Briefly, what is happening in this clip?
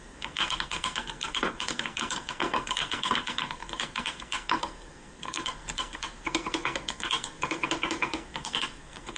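Typing on an Octagon V3 mechanical keyboard with an aluminium plate, GMK keycaps and Everglide Amber Orange 58 g linear switches lubed with Krytox 105.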